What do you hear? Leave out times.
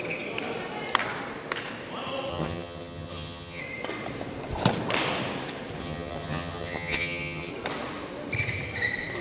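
Badminton hall ambience: distant voices murmuring, with scattered sharp hits and short shoe squeaks from play on neighbouring courts, echoing in the large hall.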